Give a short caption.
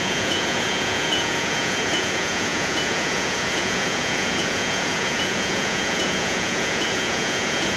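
Motor-driven valve-lapping machine running steadily, spinning the valves against their seats in an engine cylinder head to lap them in. It makes a loud, even whirring noise.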